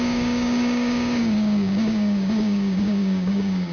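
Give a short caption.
Onboard sound of a Formula 3 race car's engine.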